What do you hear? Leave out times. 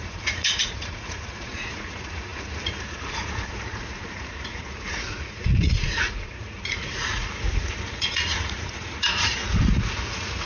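A metal spoon stirring and scraping a thick stew in a Le Creuset enameled cast-iron pot over a steady low sizzle of the food cooking. There are a handful of sharp scrapes of the spoon against the pot and a few dull knocks.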